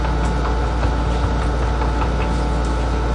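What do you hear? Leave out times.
A steady machine hum with a few held tones.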